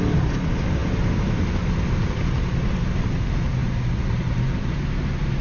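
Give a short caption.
Dodge Charger R/T's V8 engine heard from inside the cabin while driving.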